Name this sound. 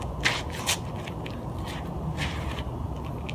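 staff spinning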